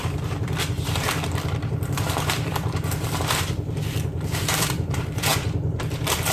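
Scattered light taps and clicks from hands working a device while a Bible verse is looked up, over a steady low hum.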